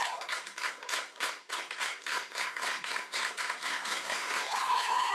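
Audience clapping and applauding, at first in separate claps and then building to fuller applause. About four and a half seconds in, a long, high cheering voice joins.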